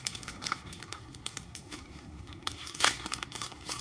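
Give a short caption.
A trading-card pack's foil wrapper crinkling and tearing as it is opened by hand.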